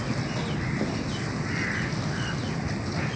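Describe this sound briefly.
Outdoor ambience: a steady low rumble with several short, faint bird calls scattered through it.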